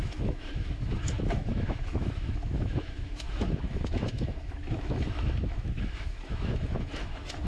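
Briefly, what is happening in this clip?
Wind buffeting an action camera's microphone on a mountain bike in motion, over tyre noise and frequent rattles and clicks from the bike on rough ground.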